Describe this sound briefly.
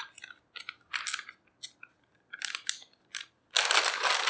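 Clear plastic zip-top bag crinkling and rustling as it is picked up and handled, in scattered short bursts.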